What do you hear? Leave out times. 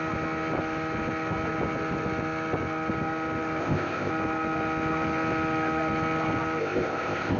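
Speedboat engine running at a steady high speed with a constant whine, over the rush of water and spray from the hull cutting through the waves.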